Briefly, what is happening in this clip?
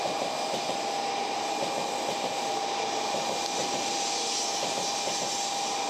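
Sixteen-car N700S Shinkansen train pulling slowly out of the station: a steady high electric whine over rolling and wheel noise that grows louder as the cars pass.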